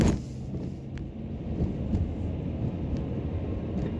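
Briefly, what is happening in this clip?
Car cabin noise while driving.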